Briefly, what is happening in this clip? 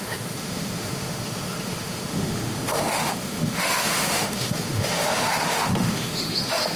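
Hands rustling and scraping through dry breadcrumbs in a metal tray in short bursts as batter-coated mushrooms are rolled in the crumbs. Small birds chirp a few times in the background.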